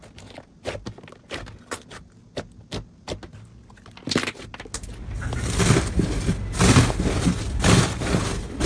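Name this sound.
slime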